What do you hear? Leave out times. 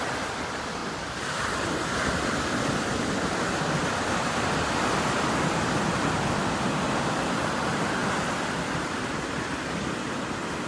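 Ocean surf breaking and washing up the sand, a steady rush that swells and eases as the waves come in.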